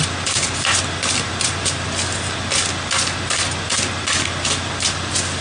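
A deck of oracle cards being shuffled by hand, giving quick irregular card snaps and flutters, about three a second.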